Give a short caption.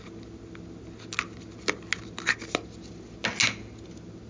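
Blue glitter slime being stretched and pulled apart by hand, making a series of sticky, crackly snaps and clicks.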